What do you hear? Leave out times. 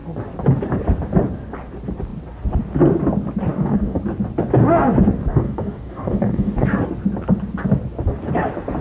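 Fistfight scuffle: a rapid run of thuds and knocks from blows and bodies hitting.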